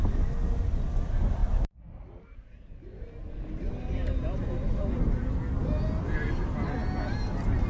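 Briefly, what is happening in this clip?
Indistinct voices of people talking, over a steady low rumble.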